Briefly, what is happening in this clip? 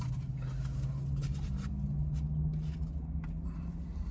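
Takeout food and its paper packaging being handled and set out on a tray inside a car: scrapes and rustles.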